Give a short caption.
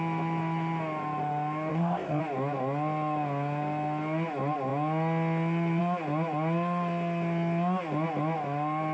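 Stihl two-stroke chainsaw running at high revs while cutting into a large log.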